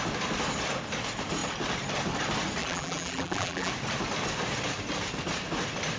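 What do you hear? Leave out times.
Freight train of steel open-top gondola wagons loaded with scrap rolling past. It makes a steady rumble and rattle, with wheels clacking continuously over the rail joints.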